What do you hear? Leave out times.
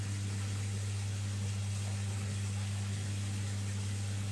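A steady, unchanging low hum from a running motor or appliance, with a couple of faint clicks.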